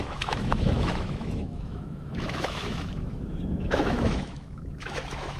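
Water sloshing and splashing around a kayak in several separate bursts, with wind rumbling on the microphone.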